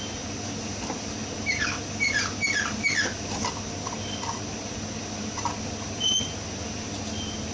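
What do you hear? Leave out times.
Caged green canary singing in three bouts of repeated high chirped notes: a short phrase.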